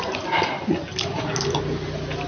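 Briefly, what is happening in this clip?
Close-miked chewing of curried duck meat: wet smacks and clicks of the mouth, scattered and irregular.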